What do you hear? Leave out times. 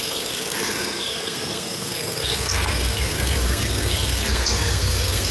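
Outdoor insect chorus.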